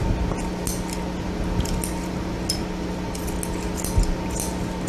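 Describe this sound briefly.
Kitchen scissors snipping through the butcher's netting on a roast leg of lamb: a string of short, sharp snips and clicks at irregular intervals, over a faint steady hum.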